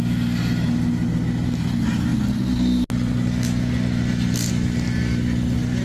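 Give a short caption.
An engine idling steadily close by, a loud, even low hum that barely changes in pitch.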